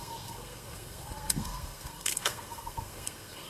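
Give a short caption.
Birds calling.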